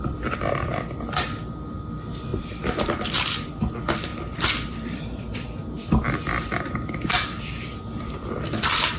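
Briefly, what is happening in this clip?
Plastic soda bottle's bottom being dipped in paint and stamped onto paper over and over.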